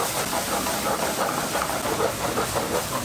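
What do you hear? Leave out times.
King oyster mushrooms sizzling as they are stir-fried.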